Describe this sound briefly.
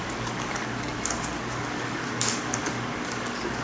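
A few faint clicks of a laptop being worked.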